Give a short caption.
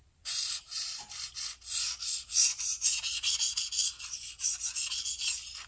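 Handling noise from a folding knife being fitted into a sharpener's clamp.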